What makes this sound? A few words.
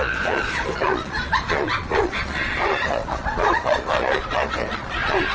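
dog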